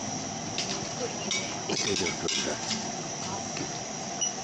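Spoon and fork clinking against a crêpe pan on a tableside réchaud, a few sharp clinks from about one and a half seconds in, the loudest about two and a half seconds in, over a steady high-pitched tone and faint background chatter.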